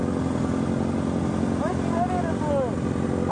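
Motorcycle engine idling steadily, with a faint voice about one and a half seconds in.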